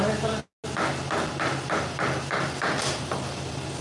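Kitchen knife chopping on a cutting board: a run of about eight quick, even chops, roughly three a second, between about one and three seconds in.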